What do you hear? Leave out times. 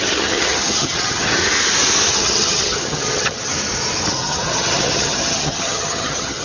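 Steam locomotive.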